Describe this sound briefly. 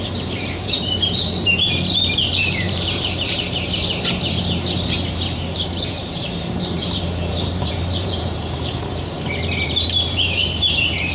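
Songbirds singing, several fast chattering trills and chirps overlapping and swelling louder in stretches.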